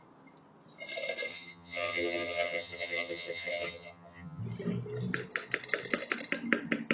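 Small black spice seeds shaken out of a small plastic container into a small metal cooking pot: a faint rattling and scratching, then a quick run of light clicks, about four or five a second, near the end.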